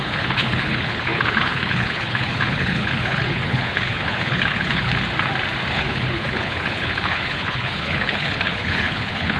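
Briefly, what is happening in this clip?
Heavy rain falling steadily, an even hiss throughout.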